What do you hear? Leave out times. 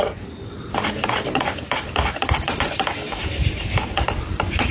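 Steel spoon stirring seeds soaking in water in a small bowl, clicking and scraping irregularly against the bowl's sides and bottom.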